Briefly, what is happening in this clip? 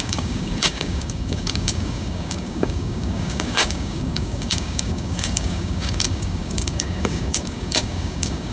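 An axe chopping wood.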